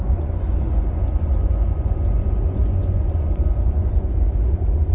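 Steady low rumble of a tour coach cruising on a highway, heard from inside the cabin: engine and road noise.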